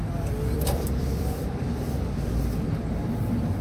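Road and engine noise heard inside a moving car's cabin: a steady low rumble, with one brief knock about a second in.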